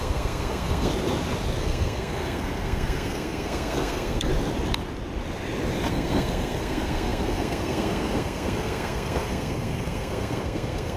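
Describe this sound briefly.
Fast, high river water rushing steadily through the open gates below a dam, with wind buffeting the microphone.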